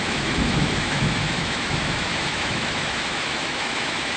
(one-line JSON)
{"title": "Calle 29 nro 16A-47 - LLUVIA Y TRUENOS MOCOA 05 ABRIL 2019", "date": "2019-04-05 22:10:00", "description": "Llueve en Mocoa. A dos años de la avalancha que, según cifras oficiales registró más de 350 muertos, y que según las comunidades podrían haber llegado a más de 1.000. Dos años en donde cada vez que llueve de esta manera, la gente no duerme, el trauma persiste. 45 días sin suministro de agua.", "latitude": "1.16", "longitude": "-76.65", "altitude": "652", "timezone": "America/Bogota"}